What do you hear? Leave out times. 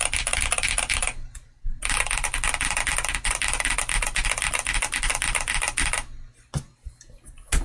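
Typing on a Skyloong GK87 Pro mechanical keyboard with Gateron G-Pro Brown tactile switches and MDA-profile PBT pudding keycaps.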